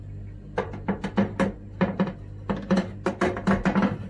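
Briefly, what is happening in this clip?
Oven door being opened and metal baking trays on the oven racks being handled, clattering in several short bursts of knocks and scrapes.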